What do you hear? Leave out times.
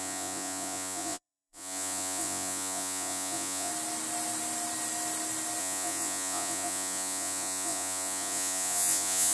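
Electric pressure washer running with a steady motor hum, with hissing swells as water is sprayed onto the air conditioner's indoor coil fins to clean them.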